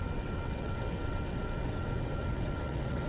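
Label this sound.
diesel locomotive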